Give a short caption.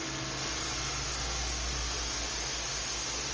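Continuous belt floor sander with 60-grit paper running, cutting into a maple wood floor as it is worked back and forth.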